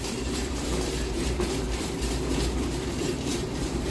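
Shopping cart being pushed across a hard store floor, its wheels and wire basket rattling steadily.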